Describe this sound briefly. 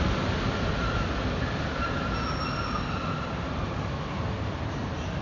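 PKP Intercity EP09 electric locomotive passing close and drawing away, its running noise and rumble on the rails fading steadily as it recedes.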